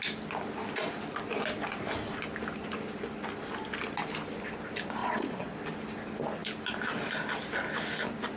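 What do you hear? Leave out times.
Close-up chewing and mouth sounds of someone eating kimchi stew, with scattered short clicks and knocks of a wooden spoon against earthenware bowls. A faint steady low hum runs underneath.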